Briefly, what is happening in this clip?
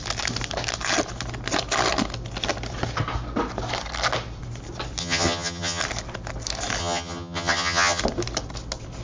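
Topps Allen & Ginter trading-card pack wrappers crinkling and tearing, with cards being handled and stacked, in irregular bursts.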